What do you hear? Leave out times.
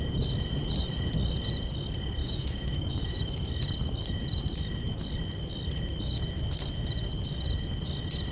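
Campfire crackling with steady chirping crickets and a low rumble underneath.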